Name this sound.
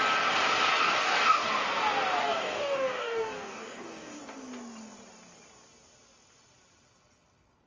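leaf blower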